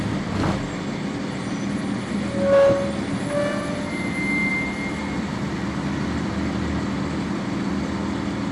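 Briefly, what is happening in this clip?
1999 NovaBus RTS transit bus heard from on board, its Cummins ISC diesel running with a steady low hum.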